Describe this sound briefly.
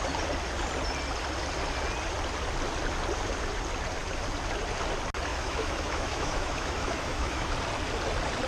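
Small stream flowing: a steady rush of water rippling over the shallows.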